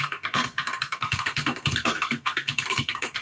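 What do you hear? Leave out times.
Fast typing on a TM680 (Tom680) budget mechanical keyboard, a steady run of key clacks. It is unmodded, with stock stabilizers and no foam mod.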